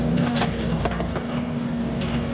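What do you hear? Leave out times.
A machine engine running steadily at a constant speed, with a few sharp knocks over it.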